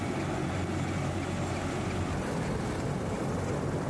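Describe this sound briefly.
CH-53E Super Stallion heavy helicopter turning on the ground at close range.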